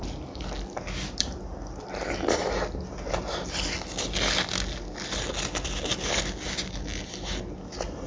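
Close-miked hand mixing of rice with curry gravy, wet squelching and crackling that is densest in the middle, along with chewing.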